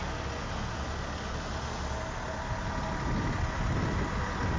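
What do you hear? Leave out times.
Heavy oilfield truck diesel engines running steadily while a truck is lifted on gin poles.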